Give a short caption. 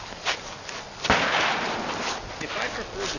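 Footsteps on gravel and scattered clicks and knocks of rifles and gear being handled as shooters take their positions, with indistinct voices in the background.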